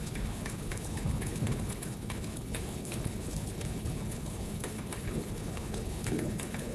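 Buttons on a set-top box remote control being pressed, a quick, irregular run of faint clicks, several a second, as the cursor is stepped across an on-screen keyboard to type letters.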